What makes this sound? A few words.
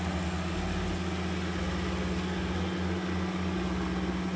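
tractor engine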